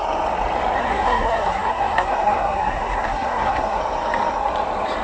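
1/10-scale RC crawler's brushed electric motor and gearbox whining steadily as the truck creeps over rough ground.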